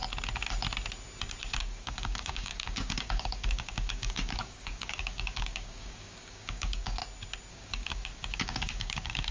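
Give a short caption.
Typing on a Keychron Q60 mechanical keyboard with Drop Holy Panda X tactile switches and Drop Tokyo60 keycaps.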